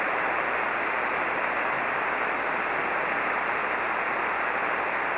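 Shortwave receiver hiss: steady band noise on 40-metre single sideband, cut off sharply above the narrow voice passband. No station's voice comes through; the expected reply is not being heard.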